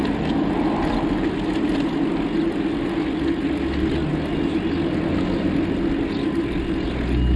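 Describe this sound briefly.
Steady road and traffic noise heard from a moving bicycle.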